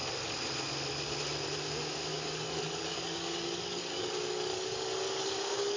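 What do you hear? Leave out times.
Engine of a limited pro stock pulling tractor running hard under load.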